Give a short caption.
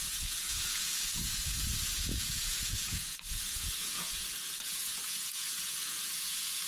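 Chicken sizzling on a charcoal grill as barbecue sauce is squeezed onto it and brushed over it: a steady hiss.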